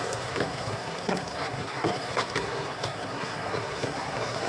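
Steady wind and water noise around a small open boat at sea, with a handful of short, sharp clicks and knocks from fishing tackle being handled on board.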